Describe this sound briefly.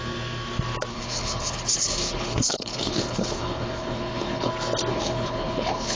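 Camera handling noise: scattered sharp clicks and taps over a faint steady hum.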